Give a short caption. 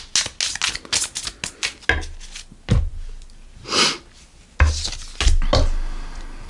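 A deck of tarot or oracle cards being shuffled by hand: a long run of rapid crisp clicks and slaps.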